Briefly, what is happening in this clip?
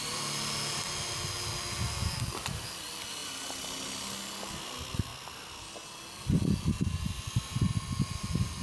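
Small electric RC helicopter (WLtoys V912) flying overhead, its motor and rotor giving a thin whine that wavers in pitch as it manoeuvres.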